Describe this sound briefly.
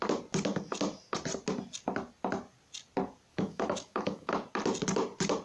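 A stirring stick knocking and scraping against a plastic tub as slime is mixed by hand.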